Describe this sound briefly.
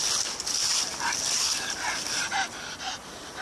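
A dog panting as it pulls along on its lead, with footsteps crunching through dry fallen leaves in a quick, uneven run of rustles.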